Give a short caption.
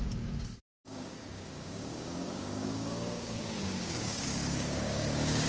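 Car driving on a wet road.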